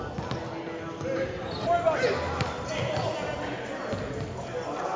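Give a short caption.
Basketballs bouncing on a hardwood gym floor during shooting practice, with short sneaker squeaks and players' voices echoing in a large hall.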